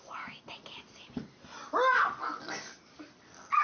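Whispering voices, broken about two seconds in by a loud, high-pitched vocal cry that rises and falls in pitch, and by a shorter high cry near the end.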